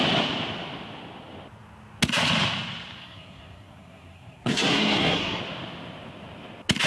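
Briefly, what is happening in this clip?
5-inch canister firework shells launching and bursting.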